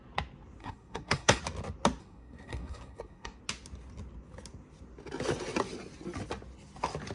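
Sharp plastic clicks and taps as a 3.5-inch hard disk is pressed into a clear plastic USB hard-disk enclosure, then rustling from a little past halfway.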